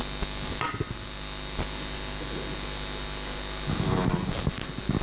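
Steady electrical hum from the sound system, with a sharp knock about a second in and a cluster of bumps and clicks near the end as a handheld microphone is passed from one person to another.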